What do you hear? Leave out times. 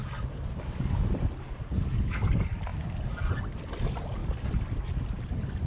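Wind noise on the microphone, with a few faint clicks from a spinning reel as a hooked fish is reeled in.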